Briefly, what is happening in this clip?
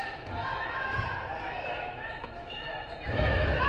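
A basketball bouncing on a hardwood gym floor in a run of dull, echoing thuds, over the voices of players and spectators.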